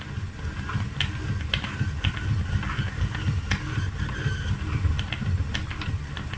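Wilesco live-steam model V-twin engine running, heard faintly: a low, fast rumble from the turning mechanism with light, irregular clicks and ticks.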